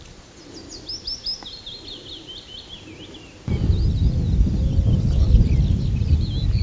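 A small songbird sings a quick run of notes that falls in pitch. About halfway through, a loud low rumble cuts in abruptly, with more bird notes above it and a couple of clicks near the end.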